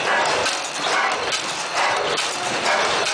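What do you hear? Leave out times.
10 HP New Era hit-and-miss stationary gas engine running.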